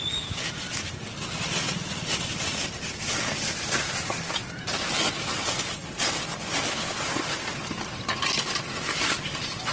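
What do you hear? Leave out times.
Black plastic bag crinkling and rustling as it is opened, with dry grain poured out of it onto a steel plate.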